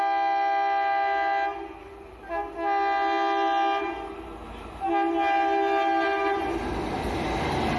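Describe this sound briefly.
Horns of a pair of ALCO diesel locomotives sounding repeatedly at speed.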